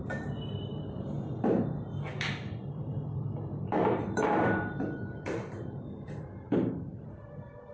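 About six hard knocks of a plastic bottle and a glass beaker being set down on a table, the loudest pair about four seconds in.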